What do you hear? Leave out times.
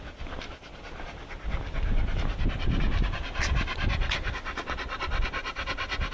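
Dog panting.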